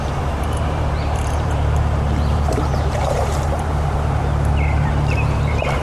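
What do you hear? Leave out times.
Stream water running steadily over a shallow riffle, with birds chirping briefly now and then.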